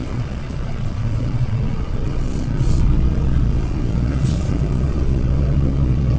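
Truck engine running at low road speed with a steady low drone, getting a little louder about two and a half seconds in.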